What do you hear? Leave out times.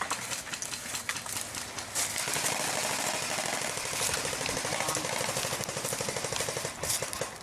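Airsoft rifle fire on full auto: a rapid, even rattle of shots in long strings.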